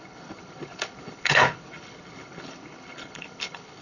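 Tight plastic wrapping on a roll of washi tape being worked open by hand. A sharp click comes about a second in, then a short, louder rustle, then faint small ticks near the end.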